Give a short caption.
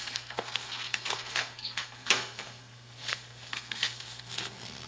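Buttons on a plastic Elmo toy phone being pressed over and over, a run of sharp, irregular clicks.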